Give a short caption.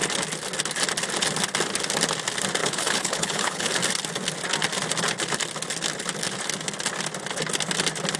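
Hailstorm with heavy rain pelting down: a dense, unbroken clatter of countless small impacts.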